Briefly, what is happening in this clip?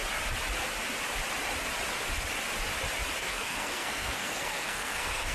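Steady rush of flowing water, like a mountain stream or waterfall.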